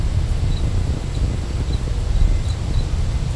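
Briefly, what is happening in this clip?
Wind buffeting the camera microphone as a steady low rumble.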